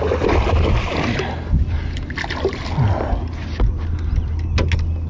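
A hooked largemouth bass splashing and thrashing at the surface beside the boat as it is reeled in, loudest about a second or two in, over a steady low hum, with a few sharp knocks later on.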